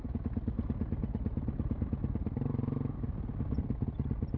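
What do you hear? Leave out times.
Dirt bike engine running as the bike is ridden along a trail.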